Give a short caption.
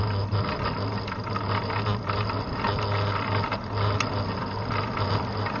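Bicycle riding on asphalt, picked up by a handlebar-mounted action camera: a steady rumble of tyre and road vibration, with a constant low hum and scattered rattling clicks as the bike goes over small bumps.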